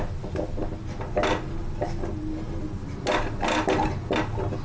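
A spoon knocking and scraping against a kadhai and bowl while cooked sabzi is ladled out. There are about five sharp knocks, three of them close together near the end, over a low steady hum.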